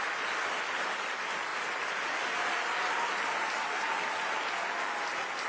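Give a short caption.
Large concert-hall audience applauding, a dense, steady clapping that does not let up.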